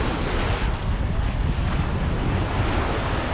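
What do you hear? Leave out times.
Wind buffeting the microphone with a low rumble, over the steady wash of surf on a sandy beach.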